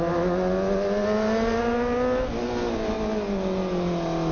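Motorcycle engine pulling under acceleration, its pitch rising steadily for about two and a half seconds, then falling as the throttle eases off.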